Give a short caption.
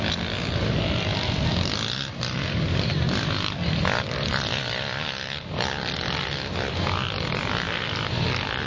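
Several racing quad engines running and revving around a dirt track, a continuous mass of engine noise that swells and eases as the riders accelerate and pass.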